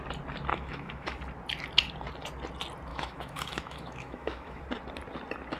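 Crunchy battered fried chicken being bitten and chewed close to a clip-on microphone: a run of crisp crunches and mouth sounds, the loudest crunch about two seconds in.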